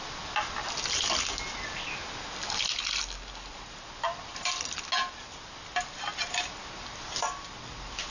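Miso soup ladled into stainless steel cups: splashes of soup pouring, then a series of sharp clinks as the ladle knocks against the metal pot and cups, each with a brief metallic ring.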